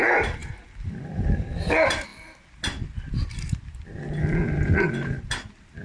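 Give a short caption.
Curly-coated retriever barking in short clusters, with lower growling between.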